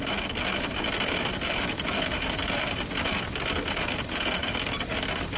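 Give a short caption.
Scale MD520 RC helicopter with an Aerosound sound module, running down: a steady turbine-like whine that fades while the main rotor slows.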